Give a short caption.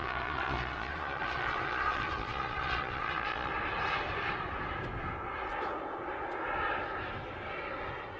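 Turbine engine of a Boomerang RC jet whining as the jet flies past.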